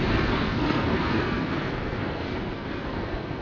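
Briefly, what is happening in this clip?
Jet airliner on landing approach passing close by.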